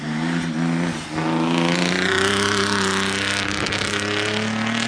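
Race car engine at full throttle on a hill climb run, with a short break in the note about a second in, then pulling steadily higher in pitch. It is loudest around two to three seconds in, as the car comes closest.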